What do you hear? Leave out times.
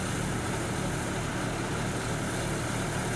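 Engine of a mobile boat hoist running steadily as the lift holds a sailing yacht in its slings, an even low hum with no change in speed.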